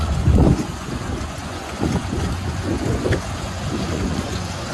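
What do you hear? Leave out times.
Wind buffeting the microphone: a steady low rumble with irregular gusts.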